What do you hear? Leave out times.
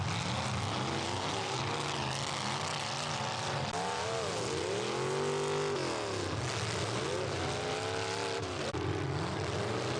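Demolition derby cars' engines running and revving in the arena, rising and falling in pitch as drivers accelerate and back off.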